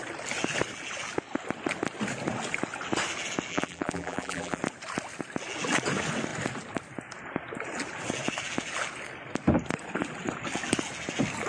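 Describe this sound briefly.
Choppy sea waves splashing and slapping against the hull of a small outrigger canoe, with many short knocks scattered throughout.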